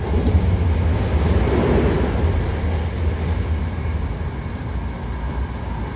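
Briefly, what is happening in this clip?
Hankyu commuter train running, heard from inside the passenger car.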